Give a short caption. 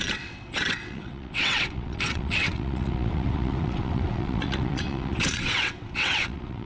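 Milwaukee Fuel cordless impact wrench hammering in repeated short bursts, one to three at a time with pauses between. It is spinning out the bolts of an automatic transmission's flywheel with a 19 mm socket.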